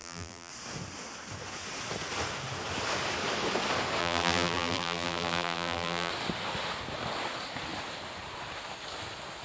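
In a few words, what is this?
wind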